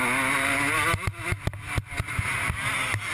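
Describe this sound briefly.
Suzuki RM125 single-cylinder two-stroke motocross engine at race pace, its pitch climbing again and again as it revs out through the gears and dropping off between pulls. Frequent sharp knocks and buffeting hit the helmet-mounted microphone as the bike runs over the bumpy dirt track.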